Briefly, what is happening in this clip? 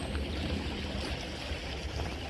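Shallow creek running steadily over a pebble bed, water rippling and splashing around small rocks.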